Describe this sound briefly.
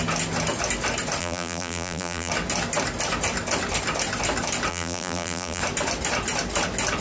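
A clock ticking rapidly and evenly, a fast escapement beat that keeps going throughout.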